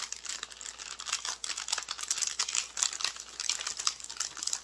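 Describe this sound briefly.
Foil Oreo cookie wrapper crinkling as it is squeezed and pulled open by hand.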